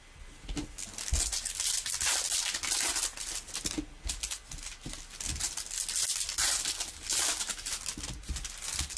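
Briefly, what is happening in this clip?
Plastic wrapping and trading-card pack wrappers crinkling and tearing in irregular bursts as packs are torn open by hand.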